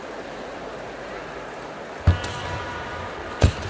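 Two sharp, deep thumps about a second and a half apart, from a karate athlete's bare feet stamping onto the competition mat during a kata, over quiet arena room tone.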